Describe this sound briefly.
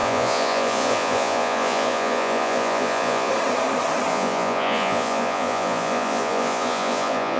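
Radio-controlled tipper semi-truck running with its tipper body raised while it dumps sand: a steady mechanical hum and whir with several held tones.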